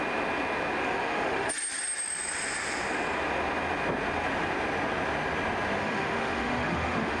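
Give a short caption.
Tram running along a city street, heard from inside: a steady rumble of wheels on rails.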